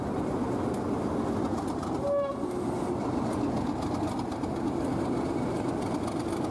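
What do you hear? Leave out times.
Class 37 diesel locomotives with English Electric V12 engines running past close by, hauling a snowplough train, with engine noise and wheels on the rails.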